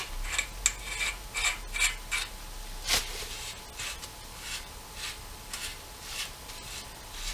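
Hand-fitting the cap onto a Ducati ST2 steering stem over freshly greased headstock bearings. It makes a string of soft, irregular metal scrapes and ticks, one a little louder about three seconds in.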